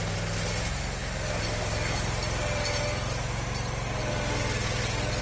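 Vermeer SPX25 remote-control vibratory plow's engine running steadily, with a low, even hum and a faint higher whine coming and going.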